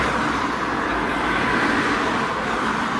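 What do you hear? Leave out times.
Two-tone siren of a Dutch ambulance on an emergency run, switching steadily between a high and a low note over road traffic noise. The siren grows clearer as the ambulance comes closer.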